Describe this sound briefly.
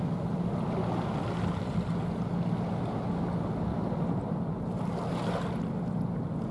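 Waves washing and wind buffeting the microphone in gusts.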